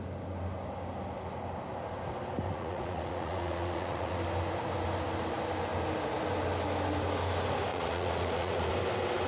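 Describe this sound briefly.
Nagoya subway 3050 series train arriving at an underground station: a rumble that grows as it comes out of the tunnel, with its inverter motor whine falling in pitch as it slows.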